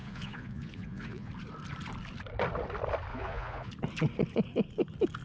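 Water splashing at the surface as a snook chases and swipes at a topwater walking lure, with baitfish spraying. The splash is loudest about two and a half seconds in. A quick run of short knocks, about four a second, follows near the end.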